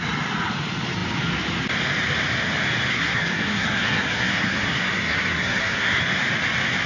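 Steady rumble of passing vehicles, growing brighter and hissier about one and a half seconds in.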